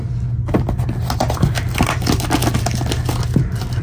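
Plastic shrink-wrap on a trading-card blaster box crinkling and tearing as it is pulled off, a rapid irregular crackle that starts about a second in.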